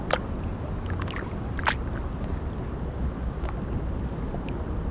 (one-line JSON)
{"title": "Rixensart, Belgique - Waves on the lake", "date": "2016-09-04 15:50:00", "description": "There's wind on this sunday afternoon. On the Genval lake, small waves crash on the border.", "latitude": "50.73", "longitude": "4.52", "timezone": "Europe/Brussels"}